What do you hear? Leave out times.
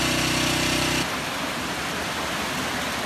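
Typhoon rain and wind.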